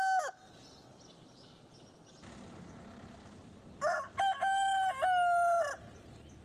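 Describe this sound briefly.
Roosters crowing.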